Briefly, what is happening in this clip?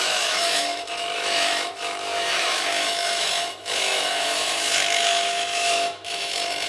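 VEB Galvanotechnik double-ended bench grinder: the motor hums as the wheels spin free.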